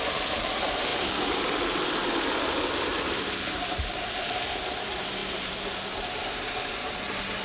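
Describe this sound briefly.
Union Mills N gauge Prince of Wales 4-6-0 model locomotive running round a test track with coaches: a steady whirring rattle of its small motor and wheels on the rails, with a few low thumps.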